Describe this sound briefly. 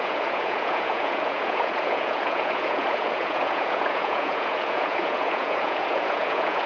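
Small shallow stream running over rocks and a low cascade: a steady rush and splash of water that does not change.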